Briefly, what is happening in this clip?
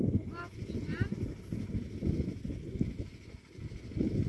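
Wind buffeting an outdoor microphone in uneven gusts, a low rumbling rush, with faint indistinct voices now and then.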